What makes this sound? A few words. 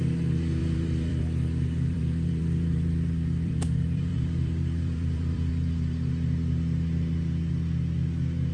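golf cart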